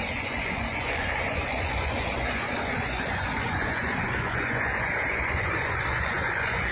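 A small waterfall: a steady, unbroken rush of falling water.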